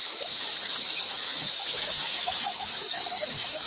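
Shallow water trickling and splashing among rocks, under a steady high-pitched drone that runs throughout.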